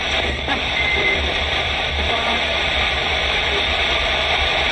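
Roberts R9921 portable radio used as a spirit box, sweeping through stations: a steady hiss of radio static chopped with brief fragments of broadcast sound, over a low hum.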